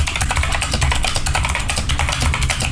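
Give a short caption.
Fast, continuous typing on an Epomaker compact mechanical keyboard with clicky blue switches: a dense stream of sharp key clicks.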